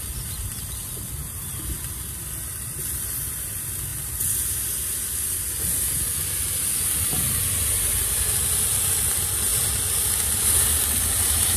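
Lemon slices sizzling as they are laid on a hot, oiled cast iron grill grate over charcoal: a steady hiss that grows louder about four seconds in and again a couple of seconds later as more slices go down.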